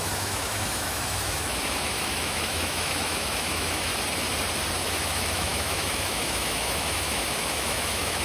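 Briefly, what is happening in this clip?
Artificial waterfall pouring over rock ledges: a steady rush of falling water.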